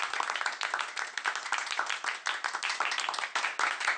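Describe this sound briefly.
Applause.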